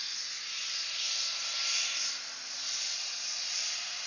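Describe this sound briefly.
MD 902 Explorer helicopter's twin turboshaft engines running up during start-up, a steady rushing turbine hiss with faint whine tones that drift slowly upward in pitch, under the swish of the turning main rotor.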